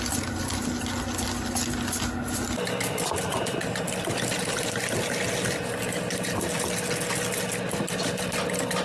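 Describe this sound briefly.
A thick yogurt-and-spice marinade being stirred in a bowl: fast, even wet clicking and scraping of the utensil against the bowl.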